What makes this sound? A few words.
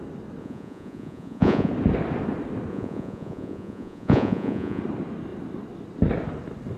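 fireworks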